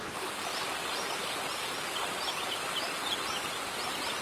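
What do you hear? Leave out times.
Steady rushing of a forest stream.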